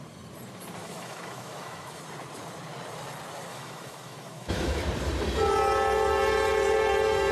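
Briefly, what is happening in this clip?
Norfolk Southern freight train passing close by.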